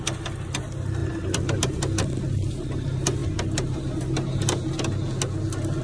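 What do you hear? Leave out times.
Electric motor of an open cable lift running with a steady hum, with frequent sharp clicks and rattles from the lift's metal frame.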